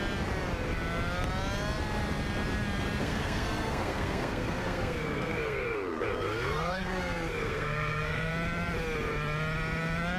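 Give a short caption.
Motorcycle engine heard from the rider's own bike.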